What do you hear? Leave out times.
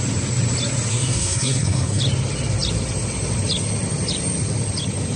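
Low steady rumble of a truck's diesel engine running.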